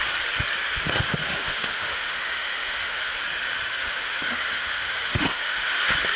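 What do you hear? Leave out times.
Water rushing down a water-slide flume as a rider slides through it, with scattered knocks and bumps throughout.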